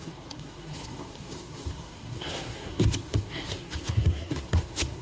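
Hands kneading a lump of homemade no-cook play dough. It is quiet at first, then from about halfway through come soft, irregular thumps as the dough is pressed and squeezed.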